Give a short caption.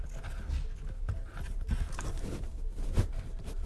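Ratchet wrench turning a nut on a Subaru manual shifter's rear bracket, with scattered clicks, light metal knocks and scraping as the parts are handled.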